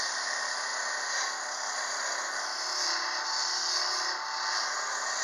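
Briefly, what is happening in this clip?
Harbor Freight wood lathe running while a hand-held turning tool cuts a spinning cherry branch: a steady hiss and scrape of shavings over the motor's whir, swelling and easing a little as the tool bites.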